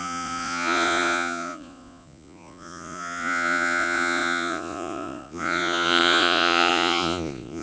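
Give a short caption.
Two bobcats yowling at each other in a standoff.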